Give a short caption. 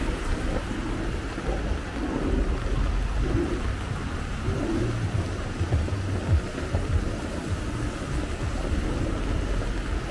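Busy city street in light rain: steady traffic noise and tyres on a wet road with a low rumble.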